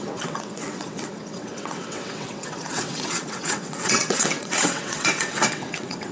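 Dogs eating out of stainless steel bowls, with several sharp clinks of metal bowls being knocked about, mostly in the second half.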